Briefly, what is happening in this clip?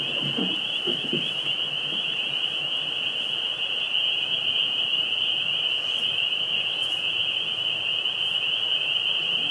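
Spring peepers calling in a dense, steady, high-pitched chorus.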